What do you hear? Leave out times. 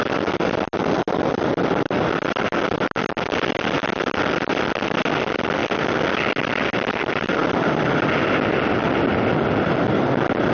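Steady wind rushing over a helmet-mounted camera's microphone while riding at speed, mixed with the running noise of the vehicle.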